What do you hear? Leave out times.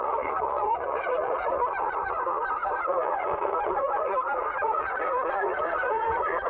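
A large flock of geese honking, many calls overlapping in a dense, unbroken clamour.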